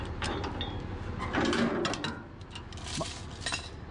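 Steel tow chain clinking and clanking against the tow truck's hook and lift as it is unhooked by hand, a string of irregular sharp metal clanks with a brief jangle near the end, over a low steady rumble.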